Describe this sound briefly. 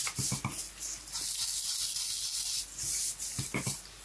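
Foam pad of an ink blending tool rubbed over paper: a faint scratchy hiss in repeated strokes, with a few light taps in between.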